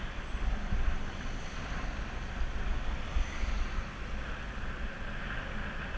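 Wind buffeting the microphone of a camera on a moving bicycle: a gusty low rumble with a steady hiss over it.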